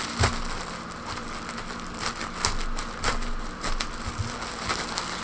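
A thin plastic bag wrapped around a folded T-shirt crinkling and crackling in quick, irregular snaps as it is handled and pulled open.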